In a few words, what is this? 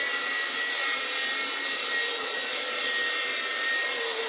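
RC helicopter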